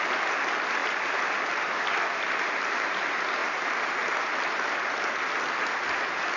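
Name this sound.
crowd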